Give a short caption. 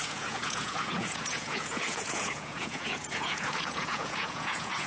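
Two dogs play-wrestling on grass: panting, with irregular soft scuffling and rustling as they tumble together.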